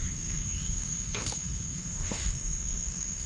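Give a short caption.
Insect chorus from the riverside forest, a steady high-pitched trill that never lets up, over a low rumble.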